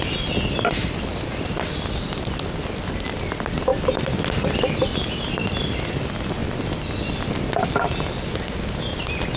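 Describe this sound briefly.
Campfire crackling, with sharp pops scattered throughout. Small birds twitter now and then.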